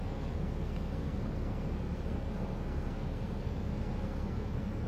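Interior noise of a Scania Citywide 12 city bus: a steady low rumble from the engine and running gear, heard from a passenger seat in the cabin.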